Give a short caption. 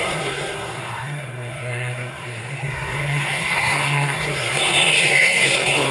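Stock cars racing around a short oval, engines droning continuously.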